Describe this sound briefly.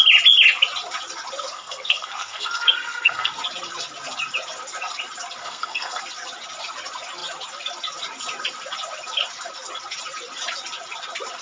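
Bulbuls calling.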